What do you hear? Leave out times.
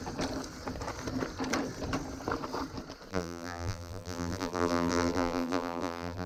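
Mountain bike riding down a rough trail: tyres on dirt and stones, with the bike rattling and knocking over bumps. A steady buzz comes and goes several times.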